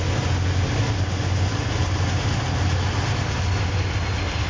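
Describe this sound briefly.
Norfolk Southern diesel freight locomotives pulling a container train past, a steady low engine drone over the rumble and clicking of wheels on the rails.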